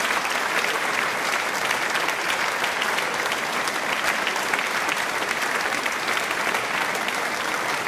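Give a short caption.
A large audience applauding steadily, a dense and even wash of many hands clapping that holds its level throughout.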